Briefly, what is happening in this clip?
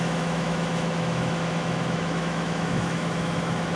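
Boat engine running steadily at one even pitch while under way.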